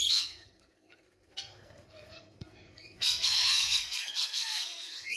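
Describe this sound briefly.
A flock of rainbow lorikeets screeching and chattering shrilly while squabbling at a seed feeder.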